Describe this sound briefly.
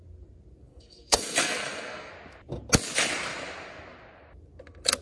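.22 rifle gunshots.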